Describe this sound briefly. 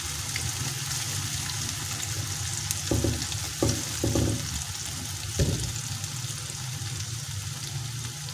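French toast (bread slices soaked in egg and milk) frying in oil in a non-stick pan on a low flame.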